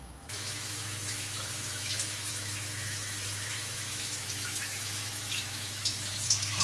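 Water running steadily with some splashing, as from a bathroom tap or shower. It starts about half a second in, and the splashes grow more frequent near the end.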